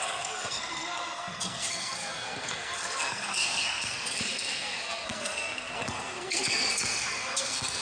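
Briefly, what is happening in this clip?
Basketball bouncing on a hardwood gym floor during play, with sneaker squeaks and shouting voices echoing in the gym.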